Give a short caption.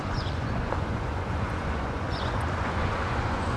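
Datsun on-Do's four-cylinder petrol engine idling steadily after a remote start.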